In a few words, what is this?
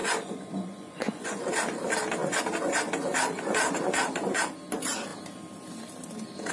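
spoon scraping pan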